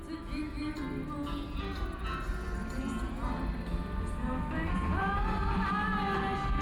Chiang Kai-Shek Memorial Hall - soundwalk
From the square go out to the roadside, Sony PCM D50 + Soundman OKM II
Taipei City, Taiwan, August 2013